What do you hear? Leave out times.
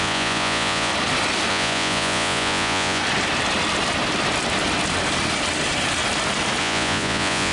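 Heavy rain pouring onto a street in a dense, steady hiss, with car tyres swishing through standing water.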